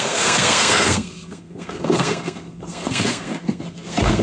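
Foam packing and cardboard box handled as a computer monitor is pulled out: a scraping, rustling stretch for about the first second, then scattered creaks and knocks, and a heavier thump near the end.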